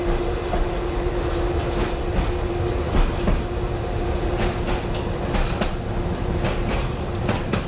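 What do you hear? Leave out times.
Tatra T4D tram and B4D trailer running along the track, heard from inside at the rear window.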